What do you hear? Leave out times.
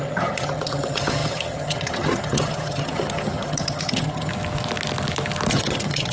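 Cardboard crinkling and scraping against the rim of a plastic bucket as it is handled.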